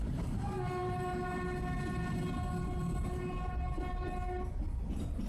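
Narrow-gauge toy train's horn blowing one long steady note for about four seconds over the loud, steady running rumble of the carriage. The note starts about a second in and stops near the end.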